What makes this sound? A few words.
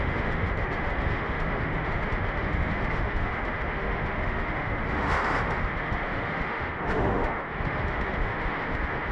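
motorcycle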